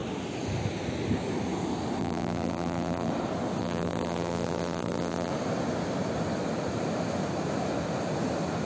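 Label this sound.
river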